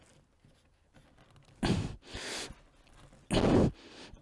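Two heavy, breathy exhalations, each about half a second long, about two seconds and three and a half seconds in. They come from a person straining to push a part into place by hand.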